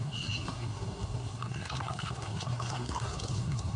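Open-air ambience: a few brief bird chirps and scattered small water drips and ticks over a steady low rumble.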